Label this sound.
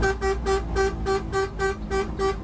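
bus horn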